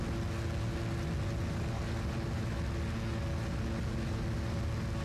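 Ultralight aircraft's engine and propeller running at a steady pitch, a constant low drone.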